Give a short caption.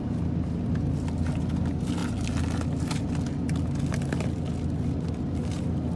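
Steady low mechanical hum of store refrigeration.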